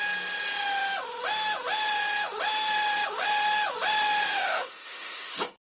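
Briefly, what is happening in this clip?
Power drill running with a steady whine.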